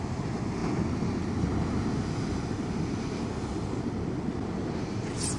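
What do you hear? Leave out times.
Wind buffeting the microphone over the steady wash of surf breaking along the pier.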